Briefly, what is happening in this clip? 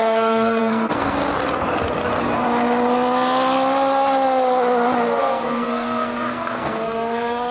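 Oreca 07 LMP2 race cars' naturally aspirated 4.2-litre Gibson V8 engines at racing speed.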